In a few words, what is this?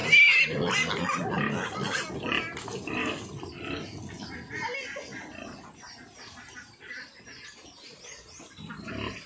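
piglet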